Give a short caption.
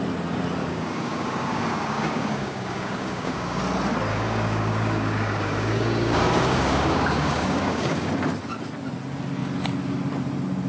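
Cab-over flatbed truck's engine running as the truck drives in and pulls up.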